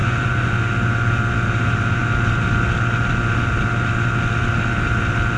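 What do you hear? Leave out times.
Antique outboard motor running steadily at an even cruising speed, its drone holding one pitch with no revving or change in loudness.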